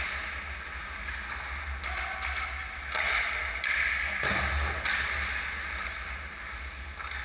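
Ice hockey skates scraping and carving on rink ice, with a few sharp knocks and scrapes about three to five seconds in, over a steady low hum.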